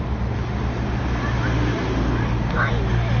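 Steady low rumble of a rake of passenger coaches rolling away along the track, steel wheels on rail, pulled by a distant steam locomotive.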